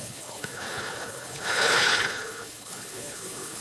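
A man's breath near the microphone: one exhale about two seconds in, over faint room tone.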